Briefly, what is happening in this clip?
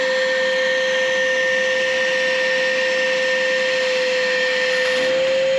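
Vacuum cleaner running with a steady whine and rush of air.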